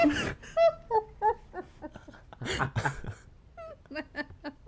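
People laughing in short, high-pitched bursts that waver up and down.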